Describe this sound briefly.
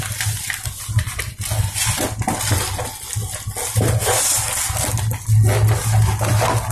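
Crinkling of clear plastic wrap and rustling of packaging as baby-care items are handled and lifted out of a moulded gift-set tray, with small irregular clicks and taps of items being moved.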